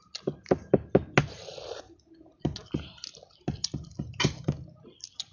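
Boiled balut duck eggs being tapped and their shells cracked and peeled. A quick run of about five sharp taps starts half a second in, followed by a short crackle of shell, then more scattered taps.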